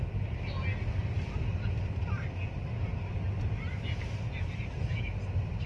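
Steady low rumble of a car driving slowly, heard from inside the cabin, with faint short high chirps scattered over it.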